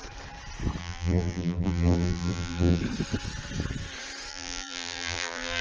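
Radio-controlled speedboat running on the water: a steady high motor whine with churning spray, plus low rumbling in the middle. The whine cuts off near the end as the boat reaches the bank.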